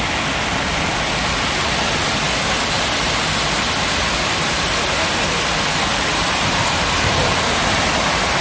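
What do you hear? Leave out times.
Falling water from an artificial waterfall pouring into a marble basin: a steady, unbroken splashing hiss.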